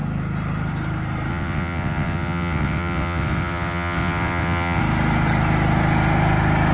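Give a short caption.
John Deere riding lawn tractor's engine running steadily as it drives across the grass towing a cart. It dips a little as the tractor moves off.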